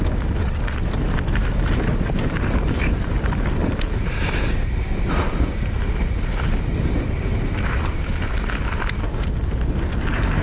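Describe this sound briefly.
Mountain bike running fast down a rough gravel track: steady wind buffeting on the microphone over the roar of the tyres, with rattles and clatters from the bike over loose stones.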